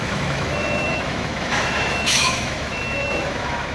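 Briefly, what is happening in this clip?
Dump truck reversing.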